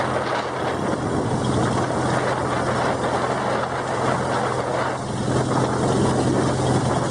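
Motor of an outrigger banca boat running steadily under way, a low hum with wind buffeting the microphone and water rushing past the hull; it grows slightly louder near the end.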